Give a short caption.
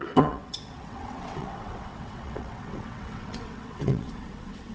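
Hammer striking the metal parts of an old Pickering steam-engine governor to knock them loose during disassembly.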